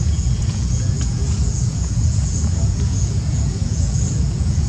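Steady, high-pitched chorus of insects, pulsing slightly, over a low background rumble.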